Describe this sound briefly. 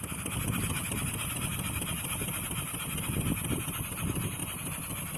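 Vertical single-cylinder model steam engine running steadily in reverse, with a fast even beat of exhaust and a steady hiss of steam; it is running cleanly at about one bar boiler pressure.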